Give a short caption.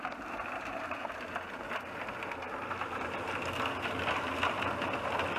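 Homemade cement mixer made from a 55-gallon steel drum turning under its electric motor and pulley drive, with concrete mix tumbling inside in a steady rushing hiss.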